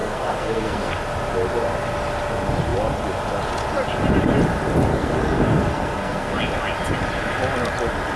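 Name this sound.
police radio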